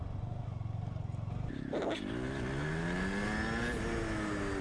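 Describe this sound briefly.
Yamaha R15's single-cylinder engine revving, its pitch climbing and dropping several times, with sharp falls and renewed climbs like gear changes under acceleration.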